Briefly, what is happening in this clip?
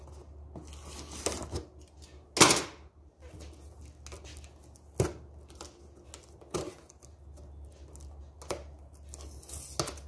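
A cardboard box's packing tape being cut with scissors and its flaps torn open by hand: scattered rips, snips and crinkles.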